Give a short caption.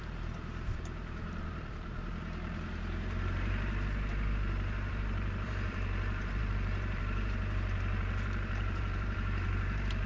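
Land Rover Discovery 200Tdi four-cylinder turbodiesel running steadily, heard from inside the cabin.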